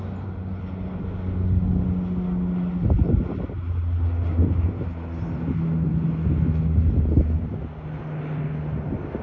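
Canadair CL-415 "Super Scooper" water-bomber flying overhead, its twin turboprop engines giving a steady low propeller drone that shifts slightly in pitch as it passes. Wind buffets the microphone now and then.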